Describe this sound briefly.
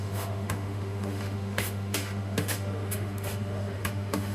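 A metal spoon stirring thick tomato sauce in a stainless steel frying pan, with repeated clicks and scrapes of the spoon against the pan. A steady low hum runs underneath.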